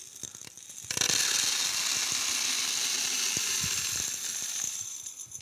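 Small dry grains poured steadily out of a large jar into another container: a continuous rattling hiss that starts about half a second in, lasts about four seconds and tails off near the end, after a few scattered clicks.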